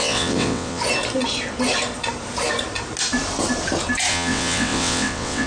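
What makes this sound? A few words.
medical equipment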